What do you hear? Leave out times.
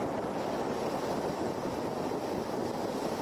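Steady road noise of a car at highway speed.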